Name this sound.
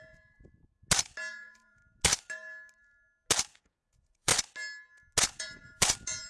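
rifle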